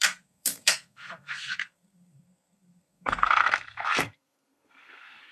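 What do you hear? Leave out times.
Small magnetic metal balls clicking and clacking as rows of them snap together and are pressed into place, in quick clusters of sharp clicks. A few short rattling rushes come in between, as the rows are slid and stacked.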